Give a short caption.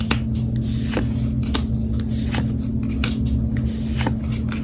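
Magic: The Gathering cards being handled and flipped in the hand, one card slid from the front of the stack to the back.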